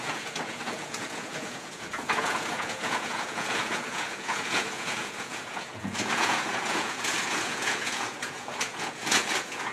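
Tortilla chips crushed inside a crinkling Doritos bag by gloved hands, a dense crackling and crunching that grows louder about two seconds in and again about six seconds in.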